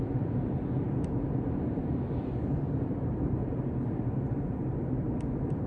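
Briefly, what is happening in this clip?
Steady in-cabin noise of a car being driven: the low hum of the engine with tyre and road rumble, heard from inside the car.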